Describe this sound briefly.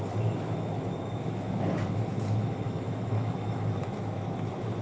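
Interior running noise of a tram in motion: a steady low rumble of the motors and wheels on the rails, with a few faint clicks and rattles.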